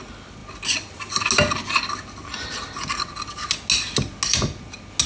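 A series of sharp metallic clinks, about half a dozen, with some light scraping, from steel lathe headstock parts (spindle, spacers and bearings) being handled and knocked together.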